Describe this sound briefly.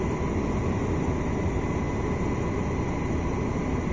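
Helicopter in flight heard from on board.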